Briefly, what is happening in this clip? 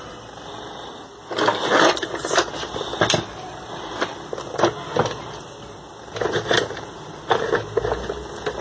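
Plastic wheels and inner mechanism of an Estrela Snif Snif Xereta pull-along toy dog clicking and clattering as the toy is rolled and its wheels are turned by hand, in irregular clusters of sharp clacks with short pauses between.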